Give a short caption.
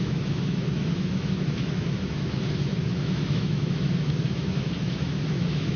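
Steady low hum of background room noise, with a few faint ticks.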